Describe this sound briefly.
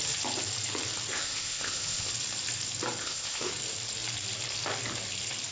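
Sliced shallots, spring onion and chilies sizzling in hot oil in a wok.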